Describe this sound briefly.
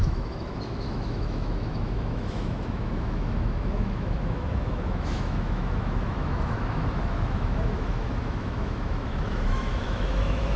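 Steady rumble of road traffic.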